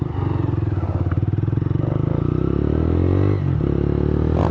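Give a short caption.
Motorcycle engine running under way, heard close up from the fuel tank.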